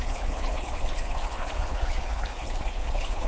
little streamlet omthe side of the city